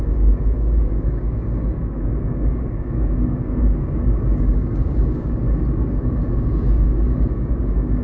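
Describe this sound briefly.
A car's engine and road noise heard from inside the cabin while driving: a steady low rumble with a faint engine hum.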